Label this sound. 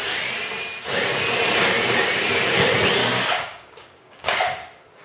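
drill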